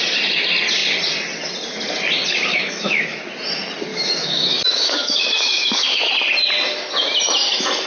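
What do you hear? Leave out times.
Woodland songbirds singing together, a dense overlapping chorus of quick high chirps, trills and short whistled notes.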